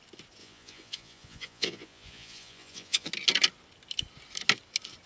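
Irregular sharp clicks and knocks from gear being handled in a small wooden boat, thickest in a cluster in the middle. No motor runs: the electric trolling motor has cut out on a tripped breaker.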